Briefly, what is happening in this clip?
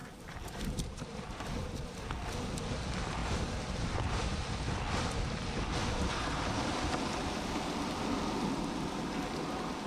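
Longboard wheels rolling over park pavement: a steady rumble with scattered clicks, with wind on the microphone.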